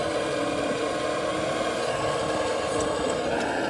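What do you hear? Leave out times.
Traxxas TRX-4 RC crawler being driven on its new Pro-Line Hyrax 1.9 tyres: a steady motor and gear whine that rises and falls in pitch as it speeds up and slows.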